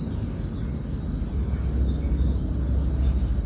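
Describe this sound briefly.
Insects chirping in a steady, high, finely pulsing trill.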